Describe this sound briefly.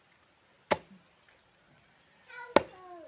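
A large knife chopping through a whole fish on a wooden chopping block.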